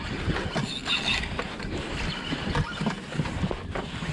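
Spinning reel being cranked to reel in a heavy hooked fish, over steady wind and water noise on the boat, with a few short knocks.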